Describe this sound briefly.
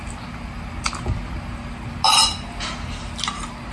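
Someone eating rice noodles with a metal fork and spoon: slurping and chewing, with scattered light clinks of the cutlery against the plate.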